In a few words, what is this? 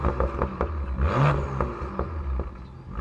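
car exhaust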